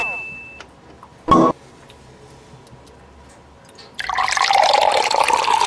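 A brief falling swoosh effect with a held tone, then one sharp click, then liquid poured from a plastic bottle splashing steadily into a glass bowl, starting about two-thirds of the way in.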